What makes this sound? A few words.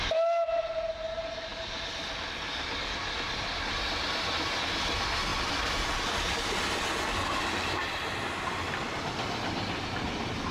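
train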